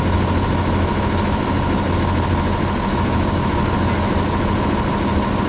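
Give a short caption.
Heavy truck's diesel engine running steadily.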